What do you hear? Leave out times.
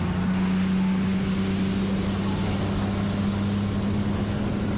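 Yamaha outboard motor driving the boat at speed over open water.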